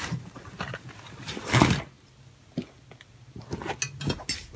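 Handling noises as a rifle is taken from a soft rifle case and set down on packing foam: a burst of rustling about one and a half seconds in, then a few quieter clicks and rustles.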